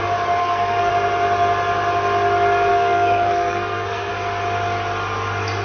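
Steady machine hum that starts abruptly, with a low drone under an even mid-pitched whine, like a running electric motor or blower.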